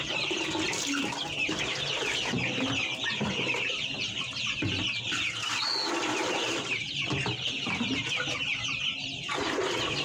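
A flock of 21-day-old Sasso and baladi chicks peeping continuously, many high, quick chirps overlapping. A few light knocks sound as plastic buckets and a drinker are handled.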